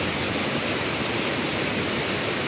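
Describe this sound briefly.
Stream water cascading over rocks in a small waterfall, a steady rushing noise.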